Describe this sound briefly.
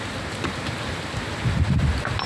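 A few light clicks and soft taps over a steady hiss: a raw potato slice, a small steel cup and a plastic bottle cap being handled and pressed on a wooden cutting board.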